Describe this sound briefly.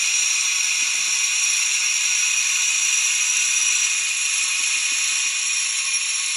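Sound decoder of a Minitrix N-scale ČD class 750 diesel locomotive model playing diesel engine sound through its tiny speaker: a thin, hissy idle.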